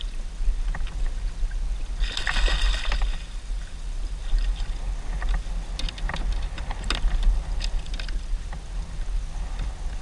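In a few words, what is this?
fish splashing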